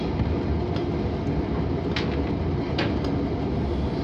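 Metal spoon stirring coffee in a clear glass mug, clinking against the glass a few times, the loudest two close together near the end, over a steady low background rumble.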